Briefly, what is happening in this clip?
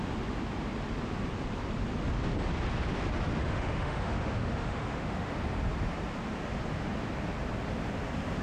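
Steady rushing of the Düden River as its water runs over small cascades and rapids.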